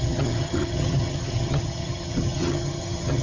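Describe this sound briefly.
Car driving slowly over a snow-covered road, heard from inside the cabin: an uneven low rumble of tyres and engine, with a faint steady high tone above it.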